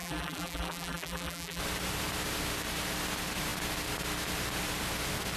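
Steady hiss and low hum of an old optical film soundtrack, with a few faint scattered clicks of crackle, the sharpest about one to one and a half seconds in.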